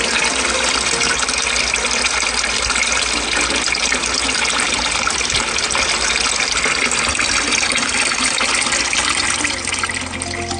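Running water of a small stream splashing steadily, a dense hiss full of fine bubbling ticks.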